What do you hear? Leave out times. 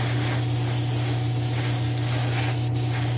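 Airbrush spraying 2K urethane clear coat onto a diecast truck body.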